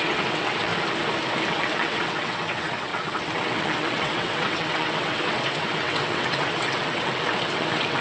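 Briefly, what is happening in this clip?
Chicken, mushroom and chestnut braise bubbling at a steady simmer in an open pan, an even crackling bubble and hiss, with the broth still thin and reducing.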